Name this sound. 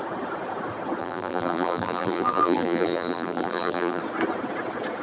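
traffic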